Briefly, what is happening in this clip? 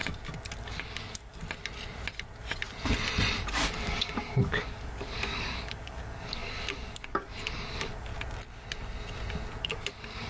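Scattered small metallic clicks and clinks of a soldering iron and screwdriver against an amplifier's circuit board and metal chassis while parts are desoldered.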